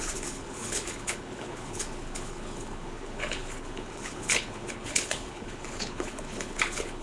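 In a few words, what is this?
hand tools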